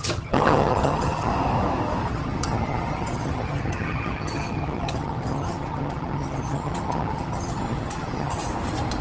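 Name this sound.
spatula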